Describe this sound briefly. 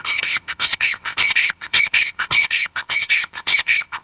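Grey francolin calling.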